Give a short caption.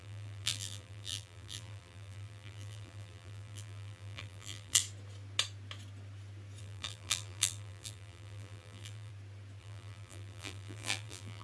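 Metal spoons clicking and scraping against each other, a plastic mixing bowl and a muffin tin as chocolate cake batter is spooned into paper cupcake cases: scattered sharp clicks.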